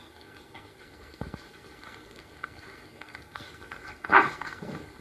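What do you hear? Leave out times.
Kelpie puppies eating mince and oats from a shared tray, with faint small chewing and lapping clicks.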